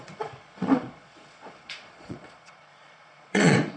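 A man breathing out in soft chuckles, then one loud cough or throat-clear a little before the end.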